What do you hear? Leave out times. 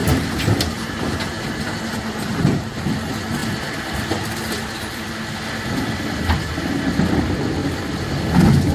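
Scania split-body bin lorry running at a steady drone while its rear lift empties a wheelie bin, with several loud bangs of the bin against the lifter.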